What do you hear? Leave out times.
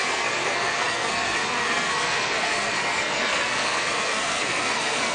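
Leblond Servo Shift engine lathe running with the spindle turning: a steady mechanical whir from its geared headstock and drive, holding an even level throughout.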